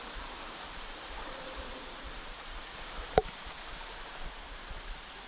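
Steady rush of fast river water, with a single sharp click about two-thirds of the way through.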